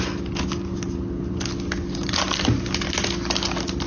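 Rustling and light clicks of jewelry pieces being handled and unpacked, busiest a couple of seconds in, over a steady low hum.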